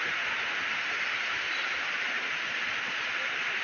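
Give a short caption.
Steady rushing of a waterfall's falling water, an even hiss without breaks.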